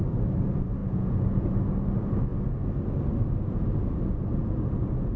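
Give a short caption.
Hyundai Elantra driving with a steady engine and road rumble.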